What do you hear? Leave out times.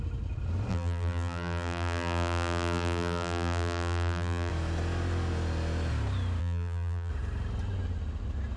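ATV engine running while under way on a rough trail, its pitch rising and falling with the throttle.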